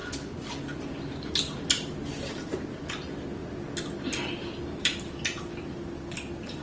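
Wet chewing and mouth smacks from eating juicy cantaloupe slices: a scatter of short, soft clicks and squelches at uneven intervals.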